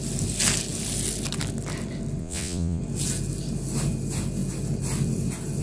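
Disposable plastic gloves and breadcrumbs rustling as a mashed-potato croquette is rolled and pressed in a bowl of breadcrumbs: a run of short scratchy rustles, the loudest about half a second in, over a low steady hum.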